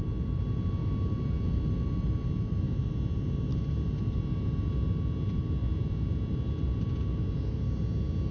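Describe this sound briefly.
Boeing 737 jet engines at climb power, heard inside the passenger cabin just after takeoff: a steady dense rumble with a thin, steady whine above it.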